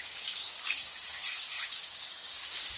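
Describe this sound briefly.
Water from a garden hose pouring and splashing onto potting soil and leaves in flowerpots.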